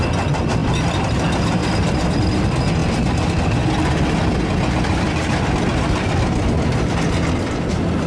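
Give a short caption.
Several heavy excavators' diesel engines running under load, with rapid continuous hammering as an Xcentric Ripper and a hydraulic breaker pound and break limestone, and rock fragments clattering.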